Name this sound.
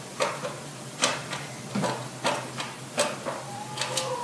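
ticking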